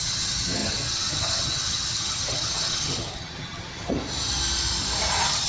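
Steady hiss that briefly drops out a little past the middle, with a few faint scattered taps as a puppy walks on a hardwood floor.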